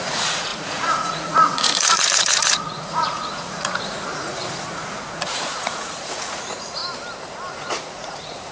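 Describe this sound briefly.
Camera shutter firing in rapid continuous bursts.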